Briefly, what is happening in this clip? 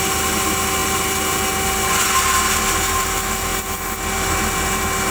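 Large vertical band saw running and cutting small tazak logs into slabs, a steady whine over the rasp of the blade in the wood.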